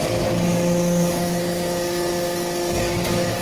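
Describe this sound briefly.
Hydraulic metal-chip briquetting press running, its hydraulic pump and motor giving a steady hum with several held tones.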